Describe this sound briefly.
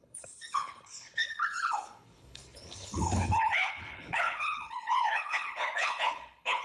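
Pomsky puppy screaming while shut in a crate.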